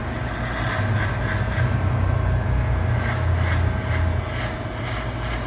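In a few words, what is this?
hair clipper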